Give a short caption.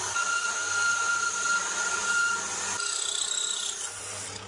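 Drill press running with an adjustable circle cutter scraping circles out of plywood: a steady motor hum and a high whine under a rasping cut.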